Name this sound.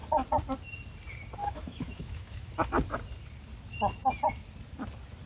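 chicken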